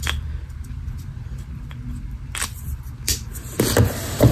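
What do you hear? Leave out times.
Plastic alcohol markers being handled while switching colours.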